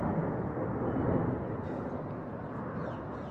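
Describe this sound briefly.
Jet noise from a JF-17 Thunder fighter's single turbofan engine passing overhead.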